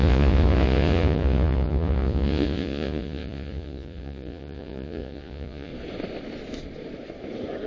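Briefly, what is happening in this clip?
Wind rushing loudly over a Contour action camera's microphone during a fast snowboard run.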